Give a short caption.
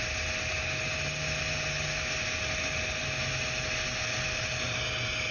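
TIG welding arc on 6-inch schedule 10 stainless steel pipe, burning continuously while filler rod is fed into the joint: a steady hiss with a constant tone running through it.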